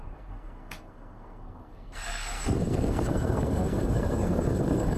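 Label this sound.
quadcopter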